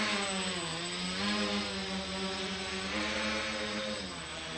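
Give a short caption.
Small quadcopter's electric motors and propellers buzzing in flight, the pitch swooping up and down several times as the throttle changes.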